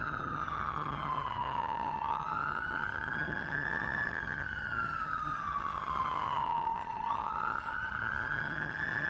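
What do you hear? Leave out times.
Fire engine siren on a slow wail.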